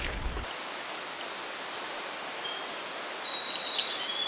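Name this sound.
bird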